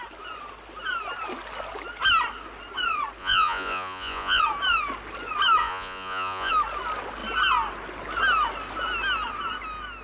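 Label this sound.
bird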